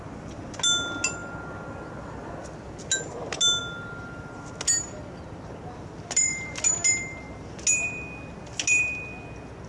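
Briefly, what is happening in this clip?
Chime tones from a dance-chimes box set into the pavement, triggered as hands and feet press its metal plates: about ten bell-like notes at differing pitches, each struck sharply.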